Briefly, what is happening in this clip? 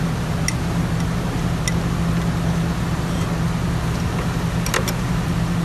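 A few light metallic clicks of hand tools and a bolt against the aluminium oil filter housing and engine.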